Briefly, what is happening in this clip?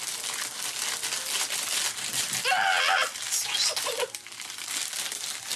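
Plastic mailer bag crinkling and rustling as it is snipped with scissors and pulled open by hand.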